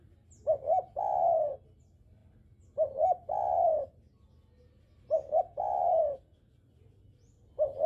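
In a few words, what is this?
dove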